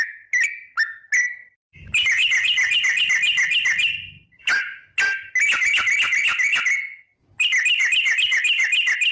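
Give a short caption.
Yellow-vented bulbul singing loudly.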